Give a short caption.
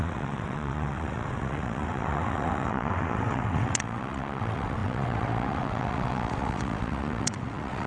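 Steady outdoor rumble of road traffic.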